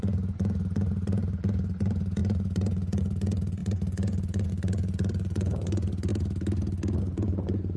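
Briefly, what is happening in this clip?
An engine running steadily at a constant speed, with a fast even pulsing.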